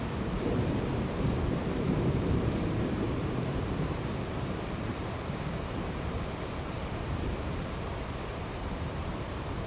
Ave, Ridgewood, NY, USA - Heavy rain with distant a thunderstorm
Heavy rain with a distant thunderstorm.
Zoom H6
New York, USA